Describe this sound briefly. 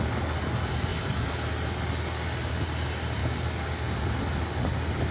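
Motorcycle running steadily on the move, a constant low engine hum mixed with wind noise on the microphone.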